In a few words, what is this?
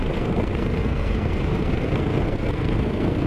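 motorcycle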